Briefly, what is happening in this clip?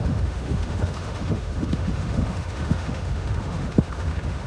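Water sloshing and gurgling against a small boat's hull in short irregular splashes, over a low steady rumble.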